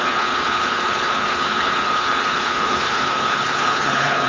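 Milling machine running with an end mill cutting a slot in a steel part: a steady high whine over an even mechanical hum.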